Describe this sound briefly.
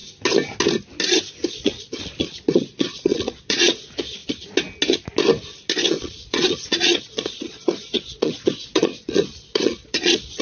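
Metal spatula scraping and clinking against a kadhai, stirring cumin seeds as they dry-roast.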